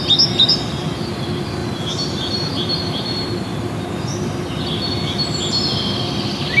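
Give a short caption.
Songbirds singing in otherwise near silence.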